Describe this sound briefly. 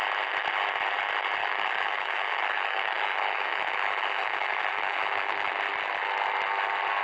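Portable multiband radio's speaker giving out a steady rasping noise of interference instead of a station, which the uploader takes for jamming from a 5G base station.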